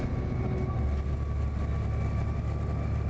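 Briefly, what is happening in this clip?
Volvo B7TL double-decker bus heard from inside the lower deck while under way: its diesel engine and drivetrain give a steady low drone with a faint whine that climbs slowly in pitch. The drone shifts a few times, and short rattles and knocks from the bodywork come through now and then.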